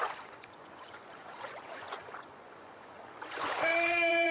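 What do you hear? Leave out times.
Breathing through a snorkel.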